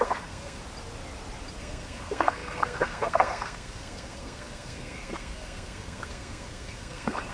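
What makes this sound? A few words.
water splash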